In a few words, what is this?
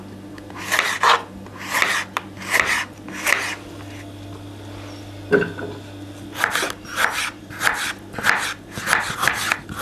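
knife chopping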